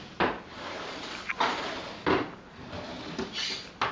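Cat pawing at magnets on a refrigerator door: four sharp clacks at irregular intervals, with scraping between them.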